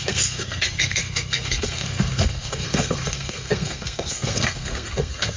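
Irregular light taps and crunches of a horse's hooves and a person's footsteps on dry dirt and debris as the horse is led off.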